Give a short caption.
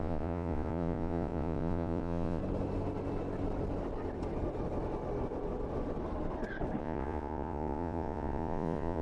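Go-kart engine running hard under the driver, heard close up from the kart itself, loud and continuous.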